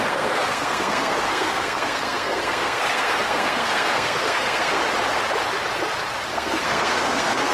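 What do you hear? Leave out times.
Surf breaking on a sandy beach.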